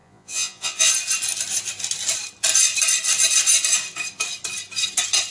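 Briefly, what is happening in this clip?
Wire whisk scraping and clinking against the inside of a bowl to knock flour out of it.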